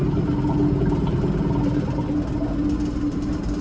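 Laboratory vacuum pump running with a steady mechanical hum as it pumps down the apparatus and the pressure falls.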